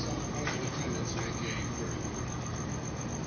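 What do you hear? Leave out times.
A cricket singing a continuous, high-pitched trill of rapid, even pulses.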